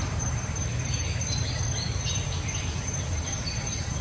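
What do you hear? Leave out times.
Outdoor insect ambience.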